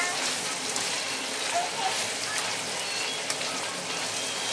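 Shredded chicken frying in a non-stick pan while being stirred with a spatula: a steady crackling sizzle.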